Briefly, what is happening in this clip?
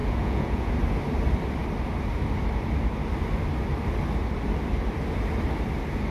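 Steady rumble of a British Rail Class 150 Sprinter diesel multiple unit under way, heard inside the passenger saloon: its Cummins 14-litre turbo-diesel engine and running gear.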